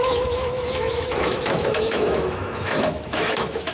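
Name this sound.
singing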